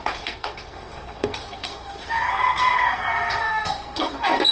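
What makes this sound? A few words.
rooster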